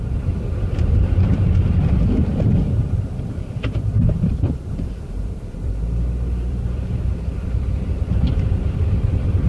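2006 Saab 9-3's 2.0-litre four-cylinder engine running as the car is driven slowly over rough ground, a low rumble that swells and eases. A few short knocks are heard, mostly around the middle.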